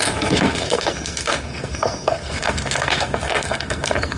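Pomeranian puppy eating dry food from a plastic bowl: irregular crunching and small clicks of food against the bowl, thinning out near the end.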